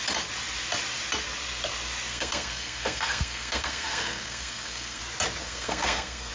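Ground meat and carrot lumpia filling sizzling in a stainless steel frying pan as a metal spoon stirs it, the spoon clinking sharply against the pan at irregular moments over the steady frying hiss.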